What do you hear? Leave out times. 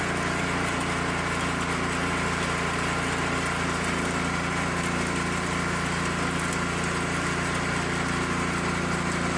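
Allis-Chalmers 410 garden tractor's engine running steadily under load while its rear-mounted rototiller works the soil.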